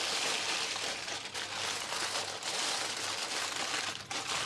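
Aluminium foil crinkling and crackling as hands fold it over and press it down into a tightly sealed, airtight parcel.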